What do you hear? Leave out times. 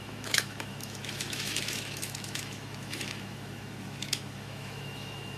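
Steady low hum of the room.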